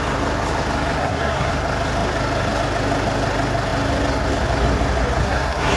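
Engine of a parked minibus idling with a steady low rumble.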